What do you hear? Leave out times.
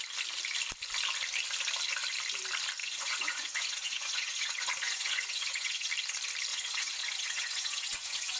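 Boiled pieces of native chicken deep-frying in a pot of hot oil.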